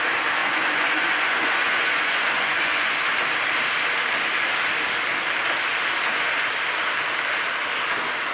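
Märklin H0 model train, two electric locomotives hauling passenger coaches, rolling past on C-track: a steady rushing rattle of wheels running over the track.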